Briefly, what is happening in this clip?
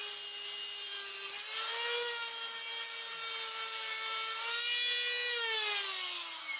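Dremel rotary tool with a cutoff wheel running at full speed, a steady high whine with a grinding hiss as it cuts a thin wire to length.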